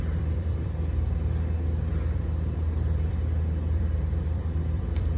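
Hunter Lantern Bay 54-inch ceiling fan running with a steady low hum. Near the end come two short sharp clicks as a button on its remote control is pressed.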